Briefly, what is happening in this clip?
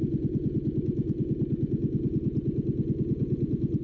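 A small boat's engine running steadily at trolling speed.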